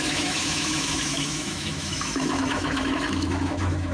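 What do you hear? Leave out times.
An old American Standard tankless toilet, fed by a wall valve, flushing.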